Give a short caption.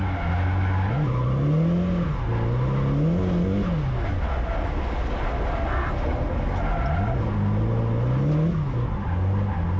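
Car engine heard from inside the cabin, revving up and down over and over as the car is driven hard, with tyres skidding and squealing.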